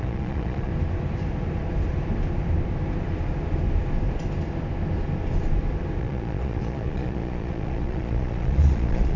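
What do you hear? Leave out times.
Interior ride sound of a 2009 Mercedes-Benz O530 Citaro Facelift city bus: a steady engine drone and road rumble heard from inside the cabin, with a few light clicks or rattles.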